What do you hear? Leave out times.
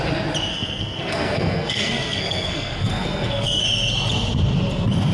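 A badminton doubles rally on an indoor court: court shoes squeak briefly several times as players move, and rackets smack the shuttlecock.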